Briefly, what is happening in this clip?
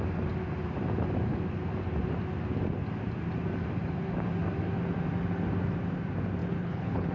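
Engine and road noise of a moving vehicle, heard from inside the cabin: a steady drone with a low hum.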